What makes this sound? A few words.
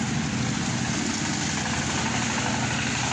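vehicle engine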